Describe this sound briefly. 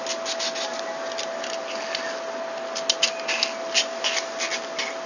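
Emery board filing the top of a plastic bottle cap to roughen it: a run of short, irregular scratching strokes.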